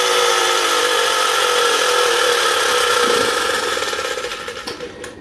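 Sutcliffe Viking ocean liner's clockwork motor running down after being wound by its propeller, with the propeller spinning in air. A steady whirr that drops slowly in pitch and fades out near the end as the spring unwinds.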